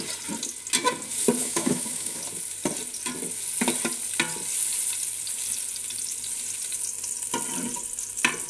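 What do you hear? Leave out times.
Sliced garlic sizzling in hot oil in an aluminium pot, with a spatula scraping and knocking against the pot many times as it is stirred.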